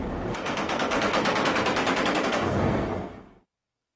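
Machine gun firing one long, rapid burst of about ten rounds a second, fading away shortly before the end.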